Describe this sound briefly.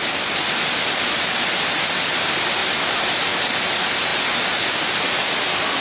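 Steady, even hiss of railway station platform ambience.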